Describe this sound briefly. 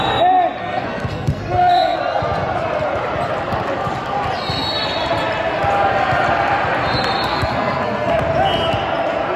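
Echoing sports hall during a volleyball match: sneakers squeak briefly on the court floor again and again, balls thud, and players' and spectators' voices call out over the hall's reverberation.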